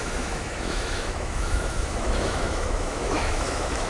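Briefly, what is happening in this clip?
Surf breaking and washing over shoreline rocks.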